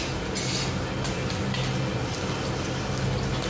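Metal spatula scraping and stirring in a steel wok as sliced onions, chillies and vegetables fry in oil, with irregular scrapes over a light sizzle. A steady low hum runs underneath.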